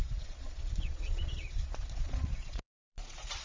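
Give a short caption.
Outdoor field ambience.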